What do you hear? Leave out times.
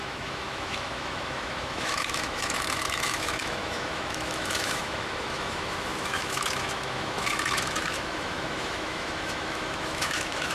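Hard objects clattering and knocking in several short spells, over a steady background hum.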